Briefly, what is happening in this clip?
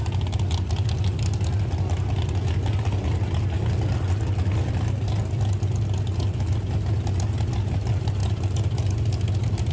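1955 Chevrolet drag car's race engine idling loudly and steadily with a rough, rapid pulse.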